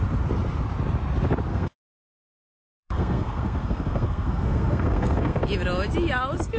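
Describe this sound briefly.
Steady road and wind noise of a car moving at highway speed, heard from inside the car.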